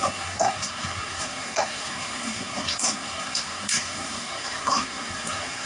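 A metal spatula stirring chopped onions and coriander in a kadhai of frying oil, clinking and scraping against the pan about once a second over a steady sizzle, with a louder burst of noise right at the end.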